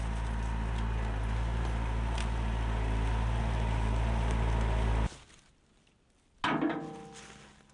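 Kubota compact tractor's diesel engine running steadily as the tractor drives along, stopping abruptly a little under five and a half seconds in. After a quiet gap, a single sharp clank with a metallic ring about six and a half seconds in, a rock landing in the tractor's steel loader bucket.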